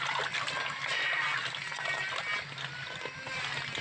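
Hands scrubbing live land crabs in a plastic basin of water: water sloshing and splashing, with crab shells clicking and knocking against each other. The loudest splash comes about a second in.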